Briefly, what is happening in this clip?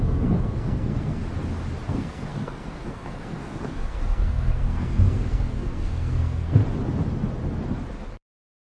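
Storm sound.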